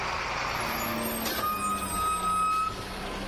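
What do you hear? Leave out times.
Garbage trucks at work in a run of short clips: diesel engines running under a steady hydraulic whine as carts are lifted and emptied.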